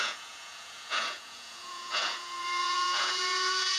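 Sound decoder of an OO-scale model steam locomotive, played through its small onboard speaker. It gives slow exhaust chuffs about once a second. About one and a half seconds in, a long steam-whistle tone comes in and holds, drifting slightly upward, with a loud steam hiss that builds beneath it.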